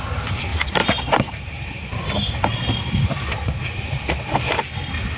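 Scattered plastic clicks and knocks as a car cigarette lighter socket and its wiring connector are handled and pushed into place behind the dashboard, with a cluster about a second in and two more near the end, over a steady low rumble.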